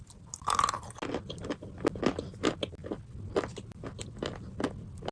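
Chalk being bitten and chewed close to the microphone: a loud crunching bite about half a second in, then a run of crisp, irregular crunches as it is chewed.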